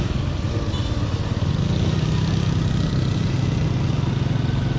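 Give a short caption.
Small underbone motorbike engine running while riding, with steady tyre and wind noise on a wet road.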